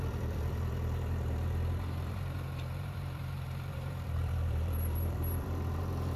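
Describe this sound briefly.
A heavy construction machine's diesel engine running steadily.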